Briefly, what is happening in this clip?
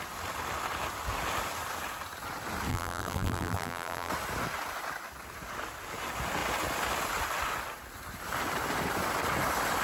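Wind blowing across a handheld phone's microphone and skis hissing over packed snow on a downhill run. The rush swells and fades over and over.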